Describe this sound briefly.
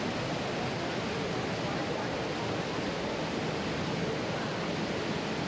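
Waterfall plunging into a rock pool: a steady, even rush of falling water.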